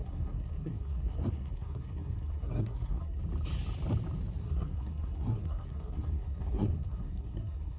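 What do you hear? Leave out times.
A string of CN diesel locomotives rumbling past close by.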